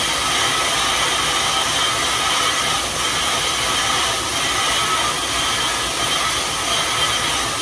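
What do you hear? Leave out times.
Cervelo road bike spinning hard on InsideRide rollers: a steady whir of tyres on the roller drums together with the chain and drivetrain, held at an even level through a hard zone-five effort.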